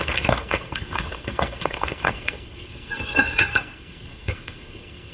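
Sauced chicken wings being tossed in a plastic bowl with silicone-tipped tongs: rapid, irregular wet clicks and taps. About three seconds in, a plate clinks briefly, and a single sharp click follows near the end.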